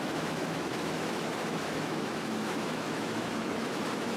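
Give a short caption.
Churning, choppy canal water with wind buffeting the microphone, and a faint low boat-engine hum underneath.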